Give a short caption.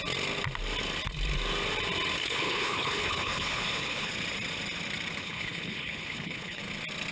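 A derby lawn mower's small engine running, heard through the helmet-style action camera mounted on the machine, with voices in the background.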